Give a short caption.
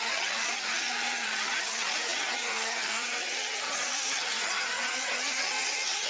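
Several small two-stroke nitro engines of 1:8 scale off-road RC buggies buzzing at high revs, their pitches rising and falling as the cars accelerate and brake through the corners.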